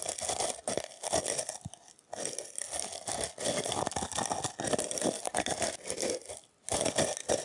Sound effects > Other
Spice Grinding
added an EQ, noise reduction, and compression just to clean the audio up!
beans, coffee, cook, cooking, grinder, grinding, kitchen, mortar, spices